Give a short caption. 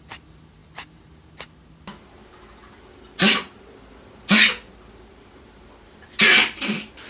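Mixed-breed dog with a cold coughing hard.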